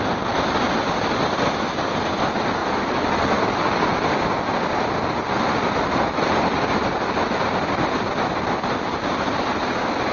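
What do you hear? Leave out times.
Steady rushing wind noise on the microphone of a camera riding on a moving vehicle, mixed with road and tyre noise.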